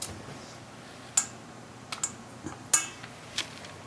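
A few faint, scattered clicks and taps of kitchen utensils being handled at a counter, about six in all, the clearest about a second in, over a quiet room.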